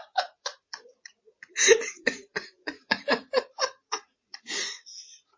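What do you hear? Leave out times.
A person giggling in several bouts of quick bursts.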